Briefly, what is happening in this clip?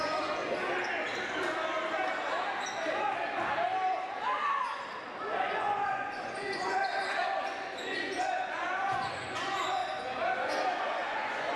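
Basketball being dribbled on a hardwood gym floor during live play, its bounces mixed with indistinct shouting and chatter from players and spectators, echoing in the gymnasium.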